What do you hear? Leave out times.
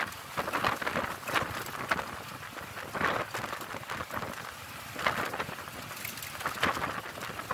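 Road and wind noise of a moving vehicle heard from inside it.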